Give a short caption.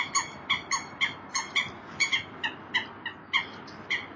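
Waterbirds on a lake calling.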